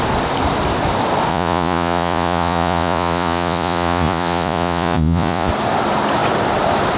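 Crickets chirping in a steady rhythm, a few chirps a second, over a low hiss. A single low thump about five seconds in.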